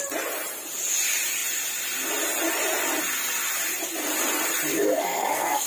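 Water from a homemade overhead shower spraying down onto a man and the ground as a steady hiss, with louder splashing about two and a half seconds in and again about four and a half seconds in.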